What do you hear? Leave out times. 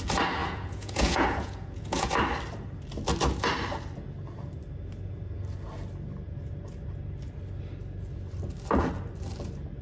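Kitchen knife chopping cabbage on a bamboo cutting board.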